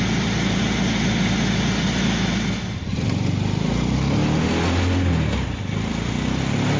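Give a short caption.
Small single-cylinder 150cc pit-bike engine powering a mini Jeep.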